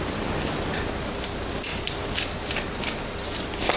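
Tarot cards being handled: a few short, light flicks and slides as cards are drawn from the deck and laid down on a wooden table.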